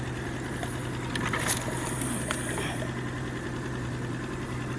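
A faint, steady low hum, with a few small clicks of fishing tackle being handled.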